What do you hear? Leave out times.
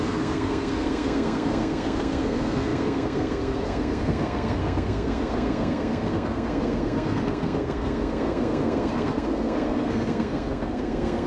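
Union Pacific 4014 "Big Boy" steam locomotive passing close by with its chime whistle blowing.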